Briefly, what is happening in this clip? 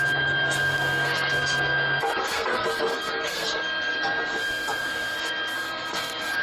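Arc welder tacking the steel tube frame of a mini bike together.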